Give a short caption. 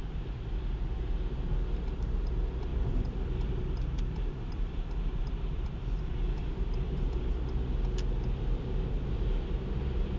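Ford Fiesta 1.0 EcoBoost three-cylinder turbo petrol car driving steadily at speed: a continuous low rumble of engine, tyre and wind noise that holds even throughout.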